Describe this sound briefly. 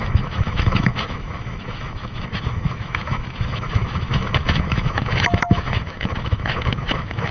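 Mountain bike riding fast down a dirt trail: tyres rumbling on the ground and the bike rattling over bumps, with a handful of sharp clacks as it hits them.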